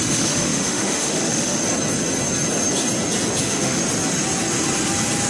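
Military helicopter's turbine engine running on the ground with the rotor turning: a steady loud rush of engine and rotor noise under a thin, high turbine whine.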